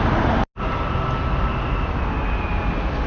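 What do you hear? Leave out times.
Road traffic on a city street.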